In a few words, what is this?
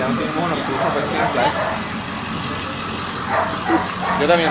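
street ambience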